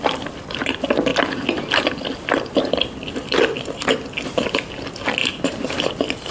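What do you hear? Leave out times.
Close-miked eating sounds: wet chewing and lip smacking as curry sauce is eaten off a wooden spoon, in many quick, irregular clicks.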